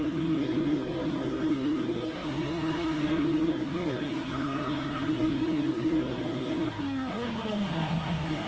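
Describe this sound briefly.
Gas-engine leaf blowers, a Scag Windstorm stand-on blower and a backpack blower, running steadily with a blowing hiss.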